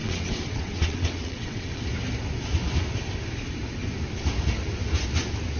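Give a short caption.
Long intermodal freight train of loaded container and pocket wagons rolling past, a steady low rumble with the wheels clicking irregularly over the rails.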